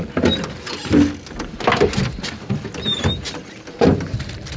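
Hounds being let out of a pickup truck's bed: a handful of sharp knocks and clanks from the truck and its dog box, with a brief high chirp about three seconds in.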